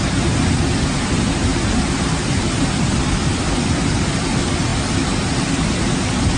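Hurricane-force wind blowing steadily with driving rain, a loud unbroken rush, with a heavy rumble of wind buffeting the microphone underneath.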